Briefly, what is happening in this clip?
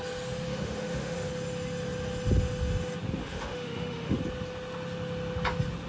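Boom truck's crane running: a steady mechanical tone over a low engine rumble, with a few short knocks.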